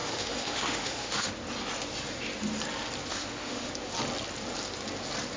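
A hand rubbing and mixing crumbly sablé dough of flour, butter and sugar in a bowl: a gritty, crackling rustle broken by irregular short scrapes and clicks against the bowl.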